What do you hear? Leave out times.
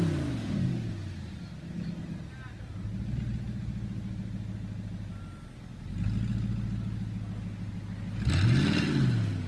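Supercar engines idling and revving. There are sharp throttle blips.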